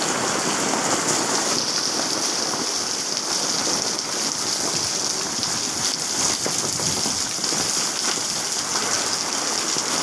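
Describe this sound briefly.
Heavy thunderstorm rain pouring steadily: a dense hiss of falling drops with many sharp little hits on surfaces.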